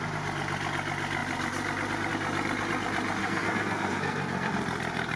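Mercedes-Benz off-road truck's engine running steadily at low speed as the truck crawls through water, a constant low drone.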